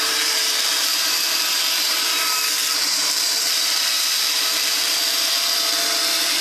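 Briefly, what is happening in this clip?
Band saw running steadily as it cuts a wooden spoon blank out of a block of wood: a constant hiss with a steady hum beneath.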